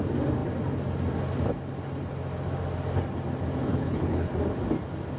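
A train's engine running steadily with a low hum as the train rolls slowly along the track, heard from aboard a wooden brake van. The hum drops slightly a little under two seconds in.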